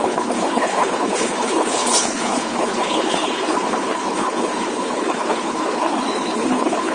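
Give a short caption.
Cassava pieces boiling hard in water in an aluminium pot.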